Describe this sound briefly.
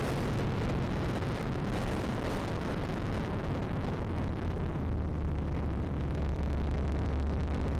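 Yamaha XVS1300 V-twin motorcycle engine running on the move.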